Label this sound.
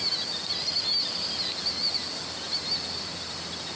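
bird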